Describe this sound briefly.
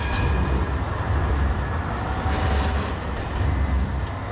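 Low-floor street tram passing close by.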